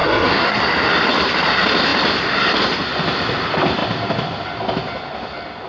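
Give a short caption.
Japanese railroad-crossing warning bell ringing steadily while a train runs past.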